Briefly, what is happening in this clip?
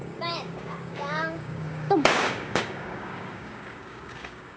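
Firecrackers going off.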